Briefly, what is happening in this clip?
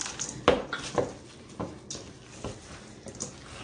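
Wooden spoon stirring thick cookie dough with chocolate chips in a stainless steel mixing bowl: irregular scrapes and knocks of the spoon against the metal bowl.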